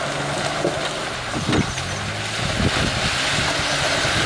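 Mitsubishi Pajero SUV's engine running steadily as it drives slowly through mud, with a few sharp knocks over it, the loudest a little under two seconds in.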